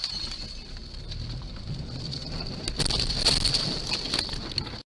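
Car cabin noise picked up by a dash cam's microphone: rumbling road and engine noise with a steady high whine and several sharp knocks, the loudest about three seconds in, as the camera is jolted out of its view. The sound cuts off abruptly near the end.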